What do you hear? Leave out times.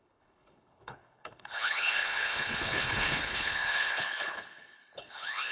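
Cordless metal-cutting circular saws cutting through thin steel electrical conduit.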